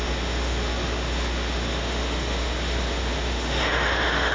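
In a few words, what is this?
barn owl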